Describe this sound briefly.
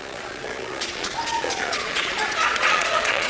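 Audience applauding.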